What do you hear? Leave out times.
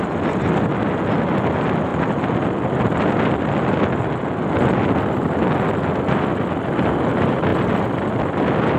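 Steady wind rush buffeting the microphone while riding along a road on a moving two-wheeler, with road and vehicle noise mixed in.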